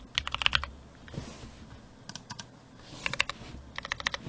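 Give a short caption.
Typing on an NK65 v2 65% mechanical keyboard with an aluminum plate and NovelKeys Cream linear switches.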